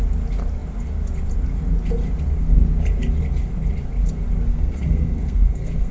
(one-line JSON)
{"title": "Utena, Lithuania, inside the flag pole", "date": "2022-07-28 16:35:00", "description": "Bicycling with my son. Stopped for coffe at local stadium. I saw three flagpoles nearby, went to checl for sound:) A pair of little holes in the pole - just right place to put my micro Uši mics...", "latitude": "55.52", "longitude": "25.61", "altitude": "107", "timezone": "Europe/Vilnius"}